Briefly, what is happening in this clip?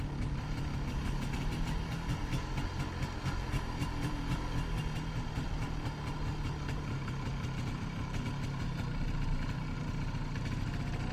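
1988 MZ ETZ 250's single-cylinder two-stroke engine running while riding.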